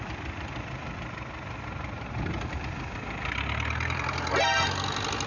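A wooden fishing boat's engine runs steadily, its low hum growing louder about three and a half seconds in. Near the end a short, loud rising tone cuts in over it.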